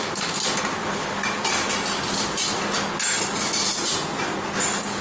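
Forearm crutches tapping and clicking on a tiled floor in an uneven walking rhythm, with light metallic clinks, about one sharp click every second.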